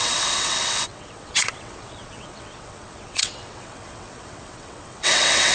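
Dyson V8 cordless stick vacuum running with a steady whir and a thin high tone, then switching off about a second in. Two sharp plastic clicks follow as the tools are swapped and the crevice tool is snapped onto the vacuum. The vacuum starts running again near the end.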